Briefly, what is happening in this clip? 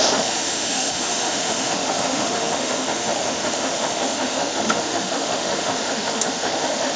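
Live-steam plant of a model steamboat under steam: a steady hiss of steam as the small steam engine runs.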